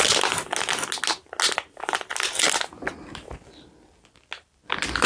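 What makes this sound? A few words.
plastic packaging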